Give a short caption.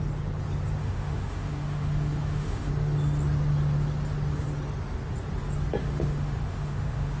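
A low, steady hum that swells and fades, with three sharp clicks.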